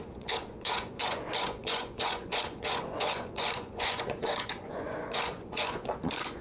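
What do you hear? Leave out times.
Hand-held multi-tool screwdriver ratcheting as screws are driven in by hand.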